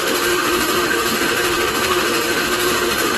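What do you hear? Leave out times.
Home movie projector running steadily, its motor and film mechanism making a continuous even whirr.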